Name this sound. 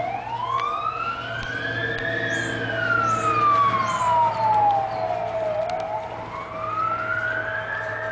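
siren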